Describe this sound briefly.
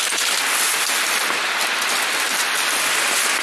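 Aluminium foil crinkling and rustling as food is wrapped by hand and set down on a heater's top, with many small crackles.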